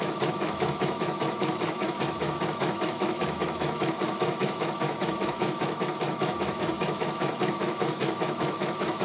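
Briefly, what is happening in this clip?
A CNY E900 computerized embroidery machine stitching a design in its hoop. The needle runs at a fast, even rate with no pauses.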